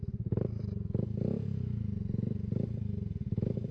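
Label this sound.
motorcycle engine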